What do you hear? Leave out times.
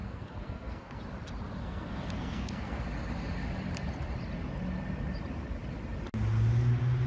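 Car engines in city traffic, across several short clips. A sports car's engine runs at low revs.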